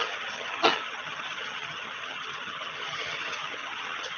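Capped plastic bottles being handled on a table: a short rustle, then a sharp plastic click about a second in, with a couple of faint ticks later over a steady hiss.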